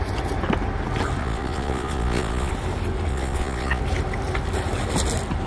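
Horse chewing an apple close up, with a few scattered crunches, over a steady low wind rumble on the microphone.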